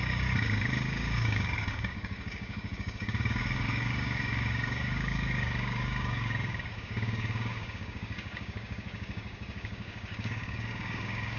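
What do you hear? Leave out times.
Honda ATV engine running and revving as the quad churns through deep muddy water, with water splashing at the wheels.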